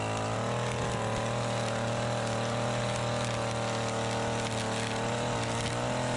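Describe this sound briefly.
Stick edger's small engine running steadily at high speed, its blade cutting a bed edge through soil and turf with an uneven gritty crackle.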